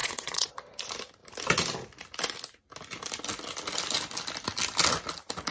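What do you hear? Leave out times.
Plastic snack bag crinkling and rustling as it is cut open with scissors and pulled apart.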